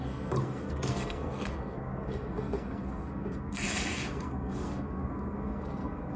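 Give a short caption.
Things being handled on a desk: a string of brief knocks, clinks and scrapes as a plate, cup, coaster and keyboard are set down and slid into place.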